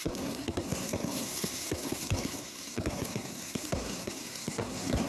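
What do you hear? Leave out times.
A 341-shot consumer fireworks cake firing in rapid succession.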